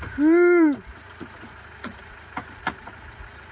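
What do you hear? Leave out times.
Vehicle engine idling steadily.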